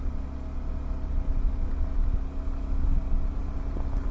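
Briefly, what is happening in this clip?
Single-cylinder engine of a Honda CBF125R motorcycle running at a steady cruise while riding, under heavy wind rumble on the microphone.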